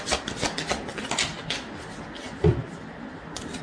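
A tarot deck being shuffled by hand: a scatter of light card flicks and snaps, with a soft thump about two and a half seconds in.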